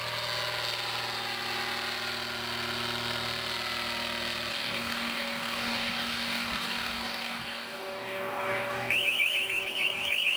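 Unmanned helicopter's engine and rotor running steadily in flight. Near the end a louder, rapidly repeating rising chirp starts over the engine: the alert tone of the LRAD 300X loudspeaker the helicopter carries.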